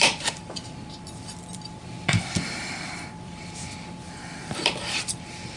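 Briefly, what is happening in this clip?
Kitchen knife cutting through a raw gold potato on a cutting mat. A few sharp knocks of the blade hitting the mat.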